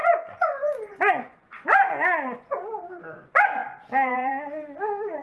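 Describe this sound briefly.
Two wolfdogs playing and 'talking' at each other: warbling, wavering howl-like calls that go up and down in quick runs.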